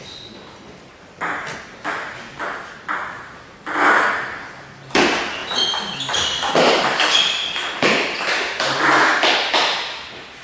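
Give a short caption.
Table tennis balls clicking sharply off bats and tables in rallies, many quick irregular knocks, some overlapping from more than one table.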